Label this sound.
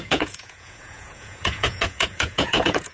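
chisel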